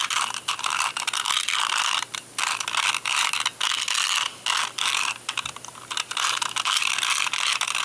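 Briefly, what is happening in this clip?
2x2 Rubik's Cube turned rapidly by hand through a solve: quick, continuous plastic clicking and clacking of its layers.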